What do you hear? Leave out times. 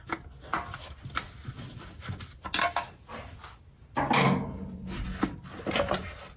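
Scattered light clicks and knocks of the old distributor cap's metal hold-down clips being released and the cap lifted off a small-block Chevy 350.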